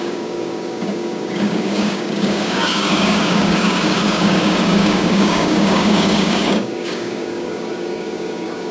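Reciprocating saw cutting a steel axle tube: a steady motor hum, with the louder noise of the blade biting into the metal from about one and a half seconds in until it drops away at about seven seconds.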